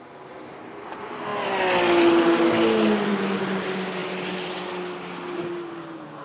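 Two race cars passing at speed on the track. The engine note swells to a peak about two seconds in, then drops in pitch and fades as they pull away.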